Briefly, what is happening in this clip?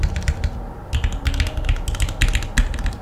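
Typing on a Bakeneko65 custom mechanical keyboard (aluminium case, O-ring mount, carbon-fibre plate, lubed Cherry MX Black linear switches): a steady run of clacky keystrokes.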